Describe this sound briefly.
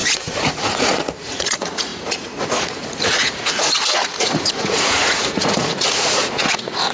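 Handling noise of quadcopter drones being packed into foam-lined cases: many irregular plastic clicks, knocks and scrapes, with rustling.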